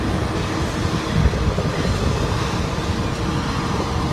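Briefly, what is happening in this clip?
Steady roar of jet aircraft engines and ramp equipment across an airport apron, with constant whining tones over a low rumble.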